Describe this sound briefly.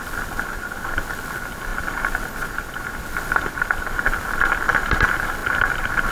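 Haibike Sduro e-mountain bike rolling along a gravel track: steady tyre noise on loose stones, with scattered sharp clicks and knocks from stones and the bike's frame.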